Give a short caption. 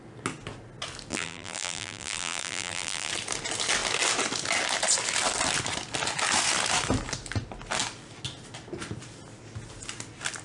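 Foil trading-card pack wrappers crinkling and tearing as they are ripped open by hand, in three bouts of rustling with short pauses between.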